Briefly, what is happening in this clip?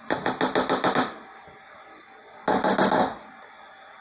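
A plastic mixing bowl, held upside down over a metal cake pan, is knocked quickly over and over to shake out the last of the cake batter. There are two quick runs of about eight and six sharp knocks.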